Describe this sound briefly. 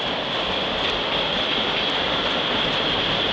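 Freight train of tank cars rolling past: a steady rumble of wheels on rail, with frequent clicks as the wheels cross rail joints and a steady high-pitched ring throughout.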